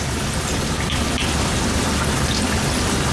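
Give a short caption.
Pocket samosas deep-frying in hot oil: a steady sizzle, with a few short clicks as they are turned with a perforated slotted spoon.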